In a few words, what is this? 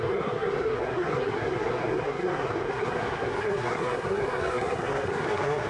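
train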